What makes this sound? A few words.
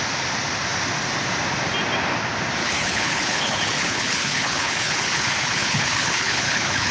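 rain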